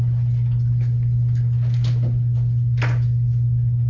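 A steady low hum, with a few faint knocks and rustles about two and three seconds in.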